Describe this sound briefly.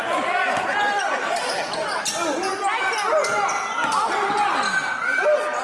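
A basketball bouncing on a hardwood gym floor as it is dribbled up the court, with repeated sharp strikes. Voices call out in the echoing gym throughout.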